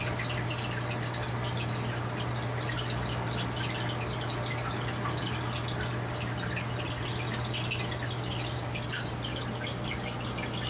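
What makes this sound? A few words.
aquarium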